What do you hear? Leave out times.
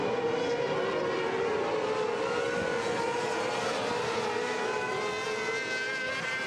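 Kart cross buggies racing on a dirt track, their engines running at high revs. The pitch wavers and climbs and falls as the karts accelerate, lift off and pass.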